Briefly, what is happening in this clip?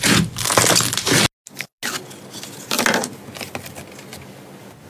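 Hands kneading and pressing slime.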